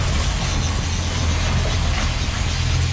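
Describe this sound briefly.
Twin outboard engines of a Sea Hunt Gamefish 27 running as a steady low drone at trolling speed, over a steady hiss of wind and water.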